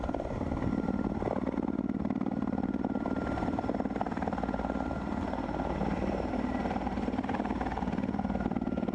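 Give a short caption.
Erickson S-64 Air Crane helicopter running steadily and loud: the turbines give a constant high whine over the low throb of the rotor.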